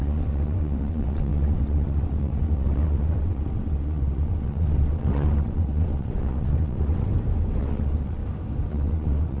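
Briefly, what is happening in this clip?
Steady low rumble of a Ford van driving over a gravel track, heard from inside the cabin.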